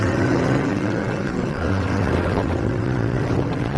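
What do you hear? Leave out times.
Hero Splendor motorcycle's single-cylinder four-stroke engine accelerating under the rider.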